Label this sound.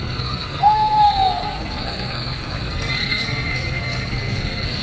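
owl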